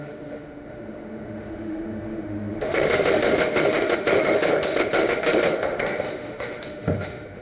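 Airsoft guns firing: a dense run of rapid shots starting about two and a half seconds in and lasting about three seconds, then a couple of single shots near the end.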